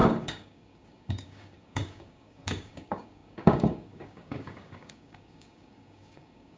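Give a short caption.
Hands briefly rubbing over floured dough.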